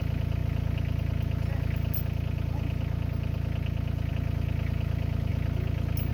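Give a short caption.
Kioti CK2610 tractor's three-cylinder diesel engine idling steadily, a low even drone.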